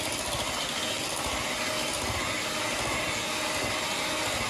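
Electric hand mixer running steadily, its beaters churning through thick, cooled set custard to break it up smooth.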